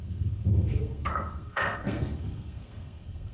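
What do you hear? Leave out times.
Metal parts of a steel eyelet press being handled and adjusted by hand, tools against the dies and locking nut: a run of irregular clicks, clinks and knocks.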